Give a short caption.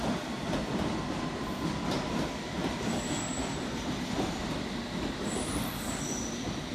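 London Underground S7 stock trains in a subway station.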